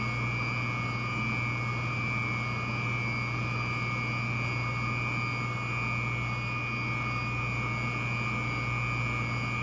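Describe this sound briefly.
York YK centrifugal chiller running: a steady, even machine noise with a low hum and a high, constant whine.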